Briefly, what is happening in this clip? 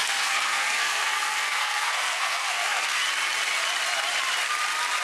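A studio audience applauding, with cheers and whoops over the clapping.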